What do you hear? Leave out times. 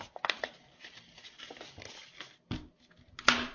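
A sheet of paper being folded by hand on a cutting mat: irregular rustles and short sliding swishes as the paper is turned over and the creases are pressed down, many separate strokes with short gaps between them.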